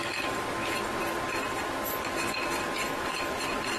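Light metallic clicks and ticks from handling a Planet Eclipse Etek 3 AM paintball marker as its barrel is fitted to the aluminium body, a cluster of sharper clicks near the start, then scattered taps.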